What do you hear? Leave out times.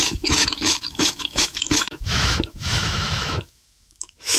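A person eating thick noodles: rapid wet chewing and smacking.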